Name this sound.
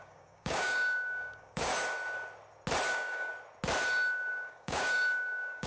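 pistol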